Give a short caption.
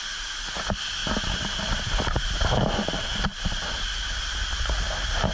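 Steady rush of shallow water cascading over travertine pools, with a constant high-pitched hum.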